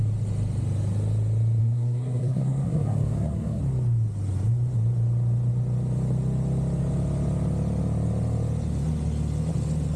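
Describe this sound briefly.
Car engine running as the vehicle drives, its note rising and falling with speed.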